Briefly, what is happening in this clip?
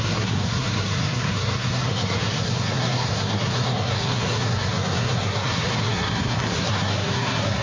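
Union Pacific GE diesel-electric locomotives at the head of a coal train running under power as they pass close by, with a steady low engine drone.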